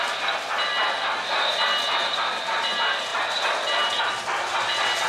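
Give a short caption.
O-gauge model New York Central steam locomotive running along the track with its onboard sound system playing steam-train sounds, steady and loud.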